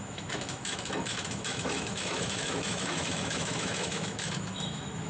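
Domestic sewing machine stitching through cotton fabric, a fast mechanical clatter of needle strokes that starts about half a second in and stops about a second before the end.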